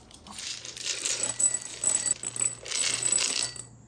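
Dry dog kibble poured from a plastic jar into a small ceramic bowl. The pellets rattle and patter in quick clusters from about a second in until near the end.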